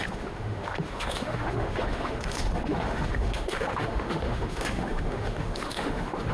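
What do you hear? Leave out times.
A canoe being paddled steadily at sea.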